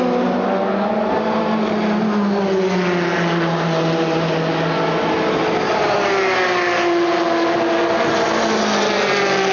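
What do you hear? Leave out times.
Endurance race car engines running at racing speed, several at once, their pitch repeatedly rising and falling as the cars accelerate and slow.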